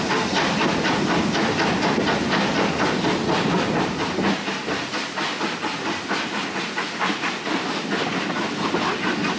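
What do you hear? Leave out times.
BR Standard Class 4 2-6-0 steam locomotive hauling its train, its exhaust chuffing in a quick, steady rhythm over a constant hiss of steam, heard from a carriage window behind the engine.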